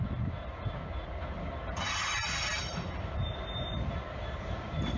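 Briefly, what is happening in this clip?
GBRf Class 66 diesel locomotive passing at the head of a loaded aggregates train, its two-stroke V12 diesel engine running with a low rumble under the wheels on the rails.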